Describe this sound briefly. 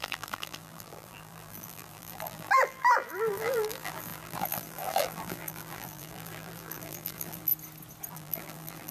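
Large dogs playing, one of them in prey drive and 'talking'.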